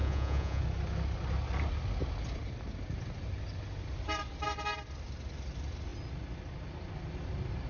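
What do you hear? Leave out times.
Congested road traffic heard from inside a car: a steady low rumble of engines.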